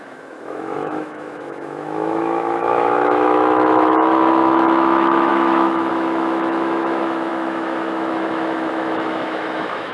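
Yamaha TMAX 500 maxiscooter's parallel-twin engine accelerating. The engine note rises for about three seconds, holds at a steady pitch for several seconds, then drops away near the end, over wind noise.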